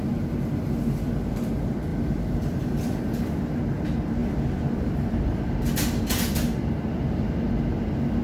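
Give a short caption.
London Overground Class 710 electric train running at speed, heard from inside the carriage: a steady low rumble and hum.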